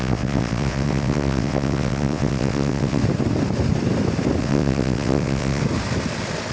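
Wind buffeting the microphone: a low, uneven rumble that rises and falls without any steady tone.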